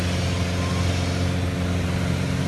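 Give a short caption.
Piper Arrow's piston engine and propeller running steadily at climb power just after takeoff, heard from inside the cockpit as a loud, unchanging drone.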